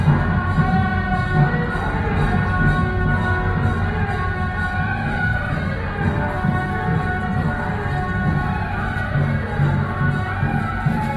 Chongjian St., Tamsui Dist., New Taipei City - Walking in the old alley
Walking in the old alley, temple fair
New Taipei City, Taiwan